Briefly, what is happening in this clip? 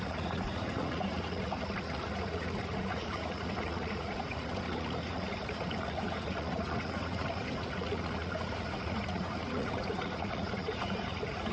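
Running water trickling and babbling steadily, like a small stream.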